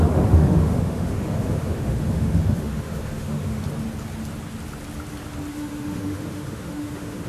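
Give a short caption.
Steady rain falling with rolls of thunder.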